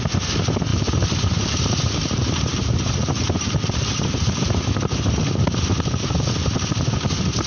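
Steady rumble and road noise of a moving vehicle, with wind rushing and buffeting at the open window.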